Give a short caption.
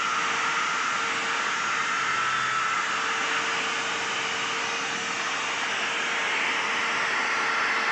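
Angle grinder with a wire brush running steadily with a high whine, scouring rust off the sheet-metal edge of a refrigerator cabinet to take it down to bare metal before repainting.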